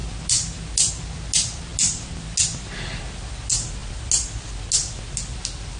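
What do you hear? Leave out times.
Small neodymium magnetic balls clicking sharply as clusters snap together in the hands.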